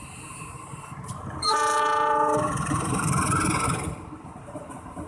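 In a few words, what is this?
train horn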